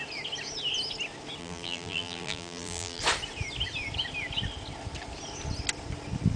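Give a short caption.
Many small birds chirping in the dawn chorus.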